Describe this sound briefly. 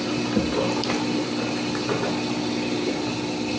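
A steady low hum with faint scattered taps and rustles of cats moving about on the floor and play tunnel.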